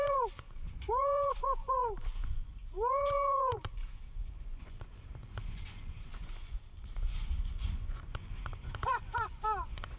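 Mountain bike crossing a perforated steel-deck suspension footbridge: a rattle of short knocks over a low rumble as the tyres roll across the deck. Squealing, honk-like tones that rise and fall come in clusters in the first four seconds and again near the end: short ones in quick runs and one longer one.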